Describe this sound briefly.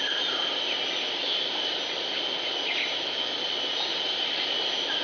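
Steady high-pitched insect drone.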